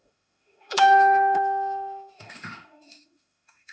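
A single bell-like chime with a clear pitch, starting suddenly about a second in and fading out over about a second, followed by a few faint knocks.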